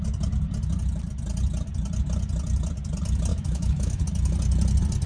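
V8 engine in a Morris Minor van idling, a deep steady note that grows a little louder toward the end.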